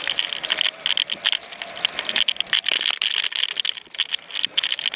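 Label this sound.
mountain bike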